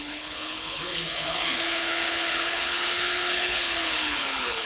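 A motor running with a steady whine over a hiss that grows louder after the first second; its pitch sags near the end and then climbs again.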